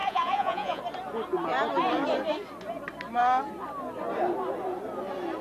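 Several people chattering at once, their voices overlapping, with one voice standing out about three seconds in.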